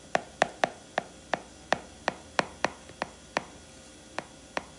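A stylus tapping and clicking on a tablet screen while handwriting: a quick, uneven run of sharp taps, about three a second, as each letter stroke touches down.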